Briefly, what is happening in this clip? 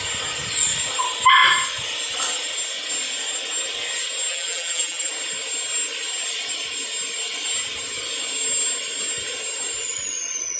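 Sliced bitter gourd (ampalaya) and egg sizzling in a stainless steel pan.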